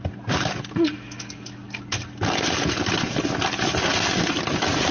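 Plastic candy packaging crinkling as it is handled: a few faint rustles at first, then dense, steady crinkling from about two and a half seconds in.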